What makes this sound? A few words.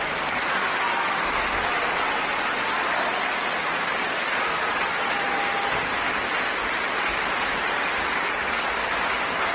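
audience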